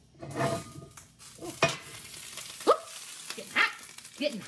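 Pot of beef stew bubbling and hissing as it comes up to the boil, with a few sharp knocks of cookware.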